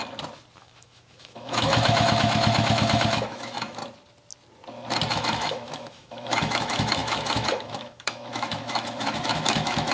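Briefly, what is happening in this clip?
Domestic sewing machine stitching a seam in short runs, stopping and restarting many times.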